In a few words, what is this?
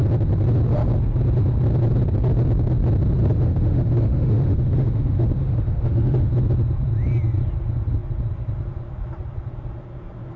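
wind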